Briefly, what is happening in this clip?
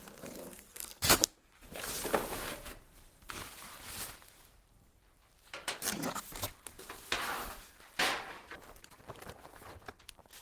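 Cardboard boxes and packaging being handled on a concrete floor: rustling, sliding and scraping, with several sharp knocks.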